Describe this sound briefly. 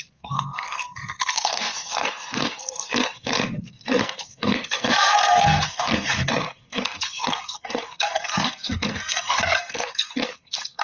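Slabs of hard clear ice being bitten and chewed: many sharp crunches and cracks in quick, irregular succession.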